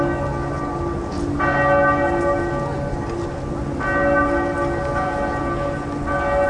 It is a recording from the six o'clock ringing of the bells in Bonn Cathedral. You can hear how the whole place vibrates and resonates.
Nordrhein-Westfalen, Deutschland, 23 August 2010